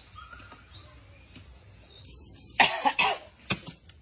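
A man coughing: a quick run of three loud coughs near the end, from a throat made itchy by eating raw pineapple.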